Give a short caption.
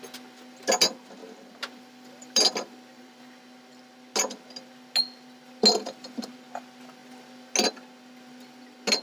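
Soda bottles being set down one at a time on a refrigerator's wire shelf.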